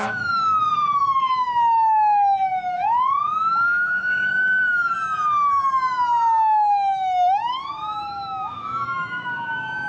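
Emergency vehicle sirens on the wail setting, from a fire-rescue ambulance among them: each tone rises quickly and then falls slowly, about once every four seconds. Two sirens overlap, sweeping out of step with each other.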